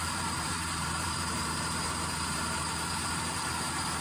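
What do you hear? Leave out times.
Vans RV-6 light aircraft's piston engine and propeller droning steadily, heard from inside the cockpit. The drone eases and swells in level a few times as the aircraft flies a loop.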